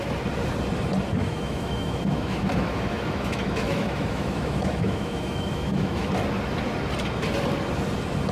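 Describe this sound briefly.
Automatic screen printing press running steadily.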